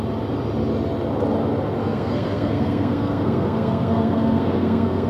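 Union Pacific diesel locomotives hauling a loaded coal train, their engines droning steadily with a low hum and growing slightly louder as they pass.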